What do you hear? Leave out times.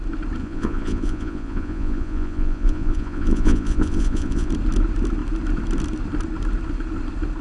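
Subaru Baja driving along a gravel road, heard from a camera on its roof rack: a steady low rumble of tyres, wind and drivetrain, with scattered light ticks and rattles from the rough road surface.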